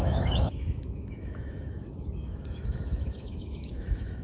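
Outdoor ambience: a louder rush of noise with high insect buzzing that cuts off abruptly under a second in, then faint scattered bird chirps over a steady low rumble.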